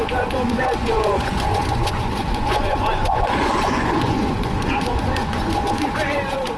Montreal: Lachine Canal: Charlevoix bridge - Lachine Canal: Charlevoix bridge
Constructed from ambience recorded on the Charlevoix bridge over the canal east of the Atwater market. Car tires against the textured metal surface of the bridge produce this distinctive thrum, which are looped to enhance the existing rhythms of traffic. It was a cold dry day, with ice underfoot on the empty cycle path up to the bridge.